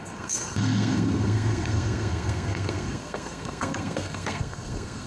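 A motor vehicle's engine hum comes in suddenly about a second in and fades away over the next few seconds. Scattered sharp knocks sit over it, the loudest about four and a half seconds in as the basketball strikes the hoop.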